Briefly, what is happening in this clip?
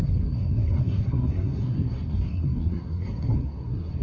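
Tram running along street track, heard from inside the car: a steady low rumble of wheels on the rails.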